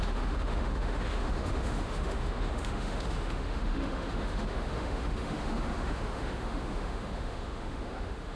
hilden, sbahnstation, richrather strasse
atmosphäre an der haltestelle, wartende menschen, bedien eines fahrkartenautomatens, hintergrundsrauschen des verkehrs
soundmap nrw:
topographic field recordings, social ambiences